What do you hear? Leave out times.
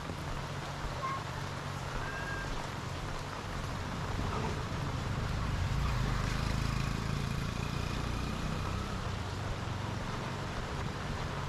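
Heavy rain falling steadily, a dense patter of drops striking nearby surfaces.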